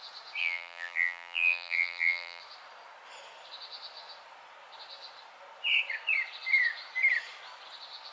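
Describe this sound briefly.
Grey-backed thrush singing.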